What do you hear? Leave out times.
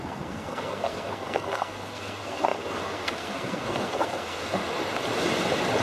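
Sea water sloshing and splashing against a sea kayak as it is paddled through swell, with small drips and taps from the paddle strokes.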